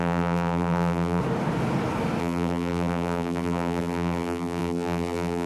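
Electric metro train running through a tunnel, heard from inside the carriage: a steady, even rumble of wheels and motors.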